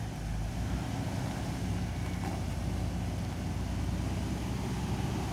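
Jeep Wrangler Rubicon's 4.0-litre straight-six engine running steadily at low revs as the Jeep crawls slowly over slickrock.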